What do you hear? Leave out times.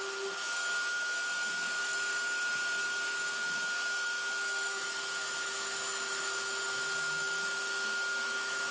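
CNC router spindle running with a steady high whine while its bit mills a curved profile into a wooden trim board.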